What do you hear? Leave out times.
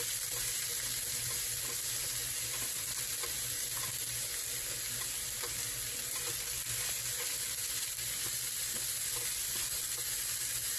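Fried rice with egg and bean sprouts sizzling in a nonstick frying pan, stirred and scraped around with a spatula. There are small clicks of the spatula against the pan.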